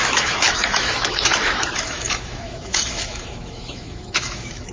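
Hands slapping and catching a drill rifle as it is spun and tossed: a quick run of sharp clacks over the first couple of seconds, then a single loud catch about three seconds in and another near the end.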